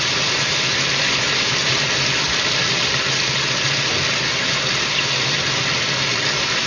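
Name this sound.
frying food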